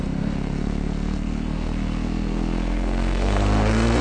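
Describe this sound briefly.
KTM RC 390's single-cylinder engine running through a replica Kurlapovic aftermarket exhaust, with the mic close to the exhaust.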